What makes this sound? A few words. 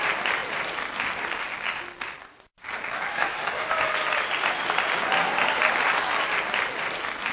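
applause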